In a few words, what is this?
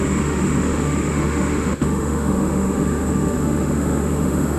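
train machinery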